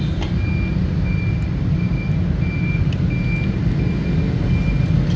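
A vehicle's reversing alarm beeps about twice a second, one high beep at a time, over a steady low vehicle rumble. The beeping stops shortly before the end.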